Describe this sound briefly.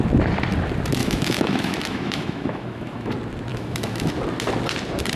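Neighbourhood consumer fireworks going off one after another: irregular bangs and sharp cracks at varying distances, with a few brief whistling glides among them.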